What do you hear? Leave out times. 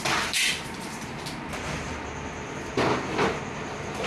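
Scattered knocks, clicks and short rustles from handling a split air conditioner's plastic indoor unit while it is unwrapped and fitted onto its wall mounting plate.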